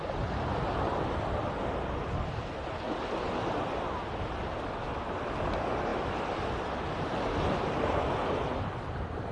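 Small sea waves breaking and washing up onto a sandy shore, the surf rising and easing in gentle surges, with a low rumble of wind on the microphone.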